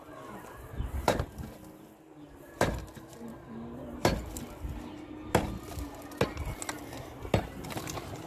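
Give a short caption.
A long-handled, metal-headed tool striking stone and mortar at the base of a wall, breaking it out.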